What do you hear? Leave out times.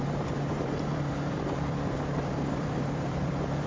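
The 1965 Fiat Abarth 1000 OT Spider's Abarth-tuned inline four-cylinder engine pulling on the road.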